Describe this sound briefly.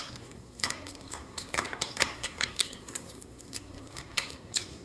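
A person biting and chewing sauced, bone-in fried chicken wings close to the microphone, with irregular short crunches and clicks.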